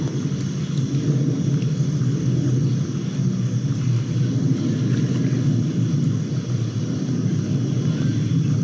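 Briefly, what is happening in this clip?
A steady low engine drone that slowly grows louder, its pitch sinking a little as it goes.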